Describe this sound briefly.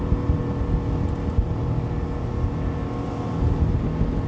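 Small fishing boat's motor speeding up and running at speed.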